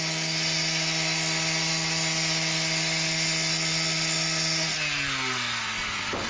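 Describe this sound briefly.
Stihl TS410 two-stroke petrol cut-off saw with a metal-cutting disc, running at full throttle through 2-inch-thick steel.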